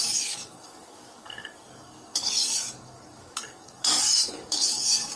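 Perforated steel skimmer scraping around a kadai in hot ghee as fried cashews are scooped out and tipped into a steel bowl, metal on metal, in a few separate strokes with the longest near the end. A single sharp clink comes about three and a half seconds in.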